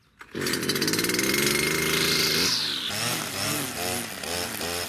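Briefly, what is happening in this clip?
Stihl petrol brush cutter running.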